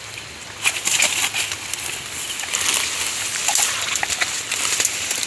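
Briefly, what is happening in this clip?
Handling sounds of a large rohu: scattered rustles and sharp slaps as the fish flaps in the hands.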